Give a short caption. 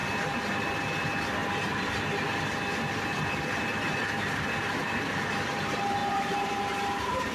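A 5 hp capacitor-less single-phase induction motor running steadily just after being switched on at its starter: a continuous even hum with steady whine tones.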